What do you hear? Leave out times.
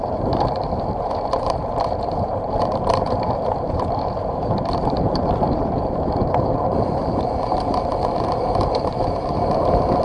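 Tyres rolling down a gravel dirt road, heard through a vehicle-mounted camera: a steady rumble of rolling noise with constant small rattles and knocks from the rough surface.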